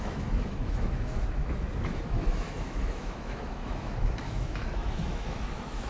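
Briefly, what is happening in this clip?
Ice hockey skates scraping and gliding on the ice, with several sharp clacks of sticks and puck through it.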